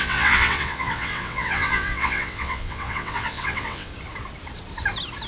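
African wild dogs twittering and squealing in a fight, a dense run of short high-pitched calls picked up by a camera trap's microphone, thinning out toward the end.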